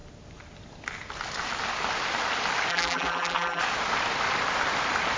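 Audience applause begins about half a second in, swells over the next second, then holds steady.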